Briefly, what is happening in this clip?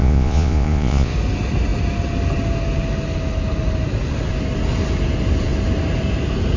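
Car cabin noise while driving on a wet road: engine and tyre rumble.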